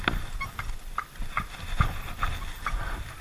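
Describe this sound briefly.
Low, gusty rumble with scattered knocks and clicks from a head-worn GoPro moving about.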